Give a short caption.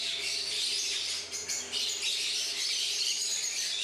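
A flock of caged conures chattering and squawking together in a breeding aviary, a dense continuous high-pitched din with no pause.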